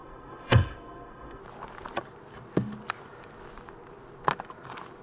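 Hatchet chopping a small log on the ground: one sharp, hard chop about half a second in, then a few lighter knocks and taps of wood.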